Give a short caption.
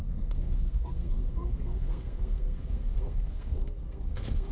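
Low, steady engine and tyre rumble heard inside an SUV's cabin as it drives slowly over a rocky gravel track, the engine note shifting a little in pitch with speed. Faint voices talk in the background.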